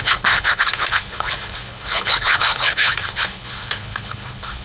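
Fine-tip plastic glue bottle's nozzle scratching and rubbing across the back of a paper cutout as glue is laid on, with small clicks of the paper being handled. The soft scrapes come in a run, busiest about halfway through.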